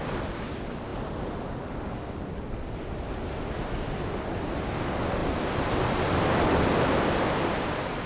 Sound of the waves
Zoom H6 MS+ Rode NT4